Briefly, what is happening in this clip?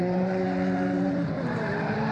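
Several folkrace cars' engines running hard around the track at once, their pitch rising and falling as they accelerate and lift off.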